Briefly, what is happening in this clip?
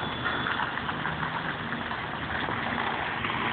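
Renault Premium truck's diesel engine running steadily at low revs as it manoeuvres a semi-trailer, with scattered faint clicks.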